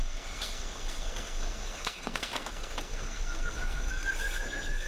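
Rainforest canopy sounds: a few quick rustles and cracks of leaves and branches about one and a half seconds in, over a steady high insect drone and a constant low rumble on the microphone. In the second half a bird gives one long whistled note that rises slightly.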